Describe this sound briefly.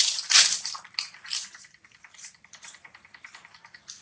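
Baby monkeys handling food.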